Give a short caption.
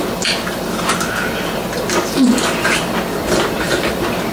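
Close-up eating sounds: irregular wet lip smacks and chewing clicks as meat is gnawed off a barbecued rib bone.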